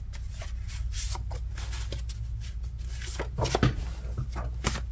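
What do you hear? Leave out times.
A deck of index cards being shuffled and handled by hand: irregular flicks, taps and slides of card stock, with several cards falling loose onto the spread on the table. A steady low hum sits underneath.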